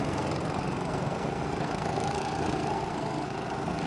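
Several go-karts' small gasoline engines running as the karts drive past on the track, a steady loud buzz.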